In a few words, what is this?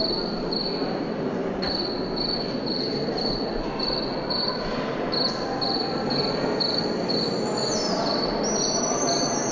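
whistling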